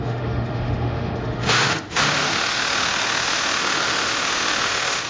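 Cordless power tool driving the frame bracket bolts tight into their keeper nuts: a short burst about one and a half seconds in, then a steady run of about three seconds that stops just before the end.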